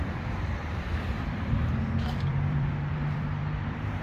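Steady low rumble of motor-vehicle noise, with a low steady hum joining a little under two seconds in.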